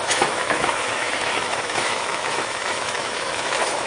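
Pot of spinach stew simmering on the stove: a steady, even bubbling hiss with a few faint ticks.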